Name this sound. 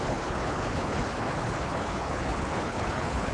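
waterfall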